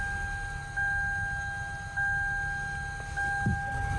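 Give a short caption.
A 1999 Toyota Camry's 2.2-litre four-cylinder engine starts and idles roughly: it is still misfiring on a cylinder after new spark plug wires were fitted.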